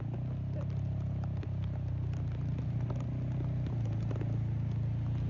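Small motorcycle engine running steadily while riding in heavy rain, under a hiss of rain and wind, with many scattered sharp ticks of raindrops striking the phone.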